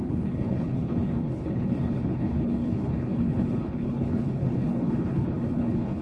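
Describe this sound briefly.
Steady in-flight cabin drone of a Boeing 737's turbofan engine, heard from a window seat beside the engine.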